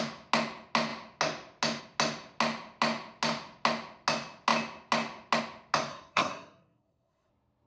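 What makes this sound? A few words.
hammer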